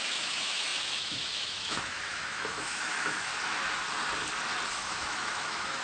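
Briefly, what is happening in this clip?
Red tomato-paste sauce sizzling loudly in a hot frying pan.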